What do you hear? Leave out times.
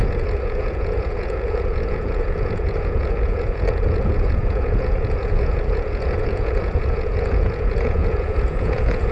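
Steady wind rush and road rumble from a bike-mounted camera riding along at speed in a group of road cyclists, with a constant low hum.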